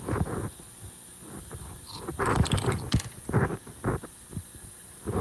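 Handling noise of a phone being positioned on a workbench: scattered rustles and light knocks, a cluster of them about halfway through and a couple more near the end, over a steady hiss.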